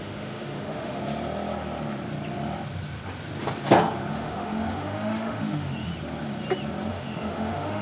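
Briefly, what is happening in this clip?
A motor engine runs in the background, its pitch drifting up and down, with a few sharp knocks.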